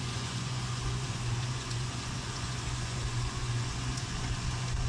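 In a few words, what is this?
wind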